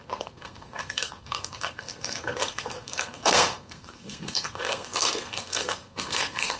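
Hands handling small parts and packaging at a bench: light crinkling and irregular small clicks, with one louder crackle about three seconds in.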